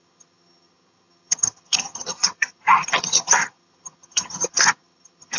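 Irregular scratchy clicks and rustles close to the microphone, coming in short clusters from about a second in.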